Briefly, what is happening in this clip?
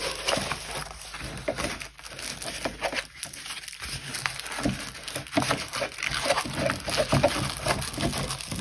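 Crinkling and rustling of a diamond painting canvas and its plastic cover film as it is rolled back around a tube and pressed flat on a table, to take the curl out of it. There are a few sharper taps among the irregular rustling.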